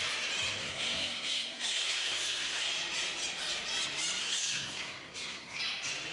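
Oilbird colony in the cave giving a dense, continuous chorus of harsh screeches.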